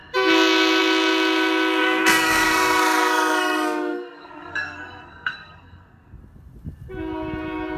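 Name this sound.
train horn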